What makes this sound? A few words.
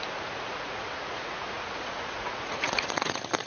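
rain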